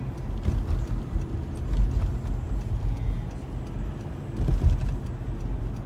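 Steady low road and engine rumble inside a moving car's cabin, swelling slightly about half a second in and again about four and a half seconds in.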